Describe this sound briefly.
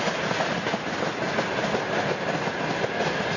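Freight train of covered hopper wagons rolling past.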